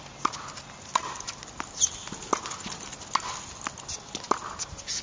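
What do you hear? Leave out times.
Tennis rackets striking a ball in a volley rally.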